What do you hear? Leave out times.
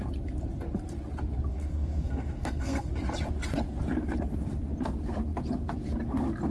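Water poured from a plastic jug into a rubber stock-watering bowl.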